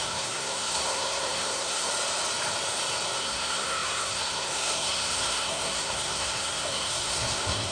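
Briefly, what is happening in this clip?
Steady hiss of steam escaping from a steam tank locomotive, London Transport's L150, as it works along the line.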